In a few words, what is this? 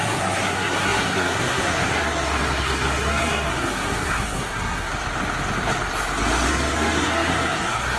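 wheel loader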